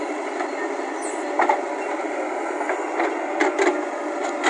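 JCB backhoe loader's diesel engine running steadily as the backhoe arm digs and swings a bucket of soil, with a few sharp knocks about one and a half, three and a half and four and a half seconds in.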